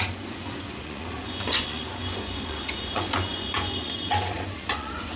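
Spoon knocking and scraping against an aluminium pressure cooker and a small steel bowl while masala is stirred, a handful of separate sharp knocks over a steady low hum.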